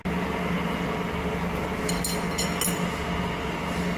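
Ward 2A capstan lathe running with a steady hum, with three sharp metal clinks a little after two seconds in.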